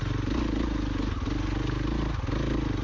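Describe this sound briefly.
KTM enduro dirt bike engine running at low to middling revs, the throttle rising and falling as the bike climbs a rough, rocky trail. Occasional knocks and clatter come from the bike going over rocks.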